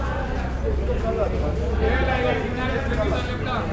market day at Kallidromiou street, a friendly place, fruit and food sellers sind sometimes and communicate accross their stands. Short walk along the market course.
(Sony PCM D50, DPA4060)